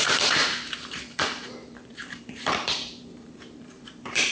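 Tarot cards being shuffled by hand: a quick run of card clicks that stops about half a second in, then three single short card snaps spread through the rest as cards are pulled from the deck.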